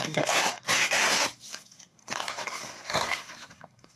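Brown kraft-paper mailer crinkling and rustling as it is handled and pulled open by hand, in two loud bursts of about a second each, the second starting about two seconds in.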